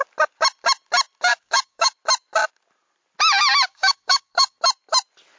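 Goose call blown by a hunter, giving a steady run of about ten short honks, then a brief warbling roll just past halfway, then five more honks.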